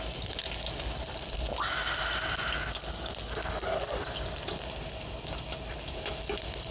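Pig-blood and buckwheat batter pancakes frying in oil on a griddle: a steady crackling sizzle as the pancakes are turned and laid with spatulas.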